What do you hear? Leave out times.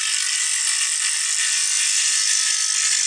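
Hand-held turning tool cutting a wooden bowl blank spinning on a wood lathe: a steady hiss of shavings coming off, broken by many short ticks and breaks in the cut.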